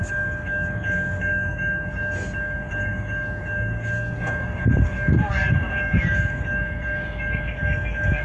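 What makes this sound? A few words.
crossing bell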